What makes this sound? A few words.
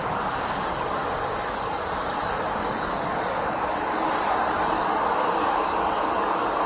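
jet airliner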